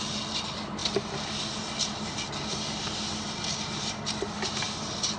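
A wooden spatula stirring vermicelli noodles as they toast golden in a large stainless steel pot: a steady rustling, scraping hiss with scattered light clicks, over a steady low hum.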